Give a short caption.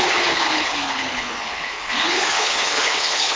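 Angle grinder grinding the top off a fresh weld bead on steel.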